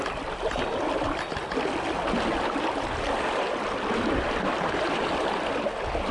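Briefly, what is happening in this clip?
A brook's water flowing steadily.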